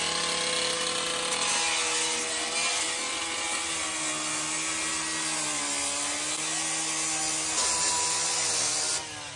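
Handheld cut-off saw with an abrasive disc screaming as it cuts into the sheet-metal door of a minivan. Its motor runs at a high steady pitch that sags around the middle as the disc bites into the metal, then recovers, and the saw stops near the end.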